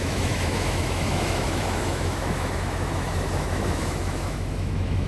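Truck engine idling with a steady low hum, under a constant rush of wind noise on the microphone.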